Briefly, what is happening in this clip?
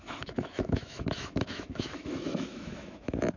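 A cat chewing and biting very close to the microphone: a dense run of clicks, crackles and scrapes.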